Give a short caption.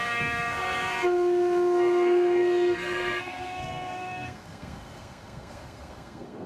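Several ship horns and whistles sounding together in long held tones at different pitches.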